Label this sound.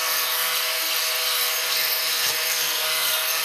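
angle grinder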